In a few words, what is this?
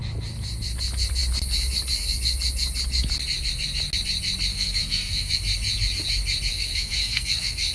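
cicada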